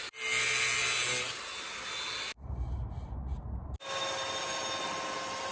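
Power tools working a steel bar clamped in a vise. First a cordless angle grinder grinds it with a loud, bright rasping noise. After a break about two seconds in, a belt sander runs against the steel with a steady whine for the last two seconds.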